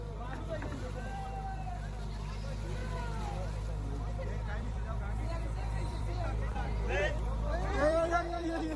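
Excavator's diesel engine running steadily under the chatter of a crowd, with voices rising near the end.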